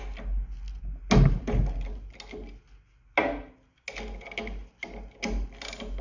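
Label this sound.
ratchet wrench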